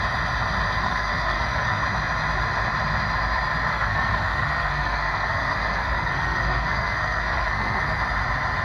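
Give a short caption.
Model railroad diesel locomotives running past with a coal train: a steady engine-like hum with a constant high whine over it.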